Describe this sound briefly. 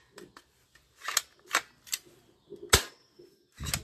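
Sharp plastic clicks and clacks from a black plastic toy gun being handled and its parts worked, about a dozen at uneven spacing.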